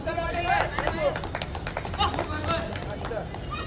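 Short shouted calls from several voices during a kho-kho chase, loudest in the first two seconds, with many sharp claps or slaps scattered among them.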